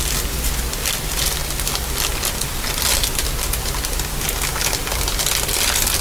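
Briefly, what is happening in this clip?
Small plastic parts bag crinkling and rustling as it is handled, with irregular crackles coming and going.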